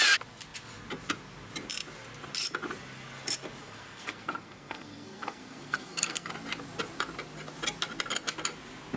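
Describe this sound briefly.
Hand-tool work on metal: a spanner tightening a nut and bolt that fix a steel hinge bracket to the bench grinder's steel base, heard as many short metallic clicks and knocks.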